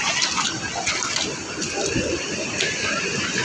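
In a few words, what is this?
stream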